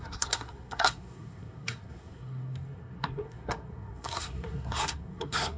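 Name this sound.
ratchet wrench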